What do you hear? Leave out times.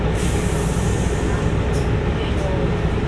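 Inside a Mercedes-Benz city bus.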